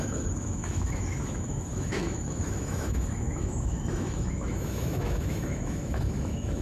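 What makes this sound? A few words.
footsteps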